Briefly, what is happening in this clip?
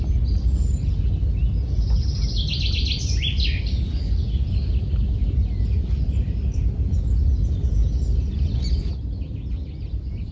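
Outdoor ambience of small birds chirping over a steady low rumble.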